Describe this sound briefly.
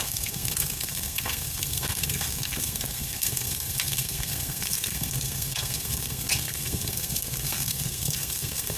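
Fire crackling: irregular sharp pops and snaps over a steady low rumble and faint hiss.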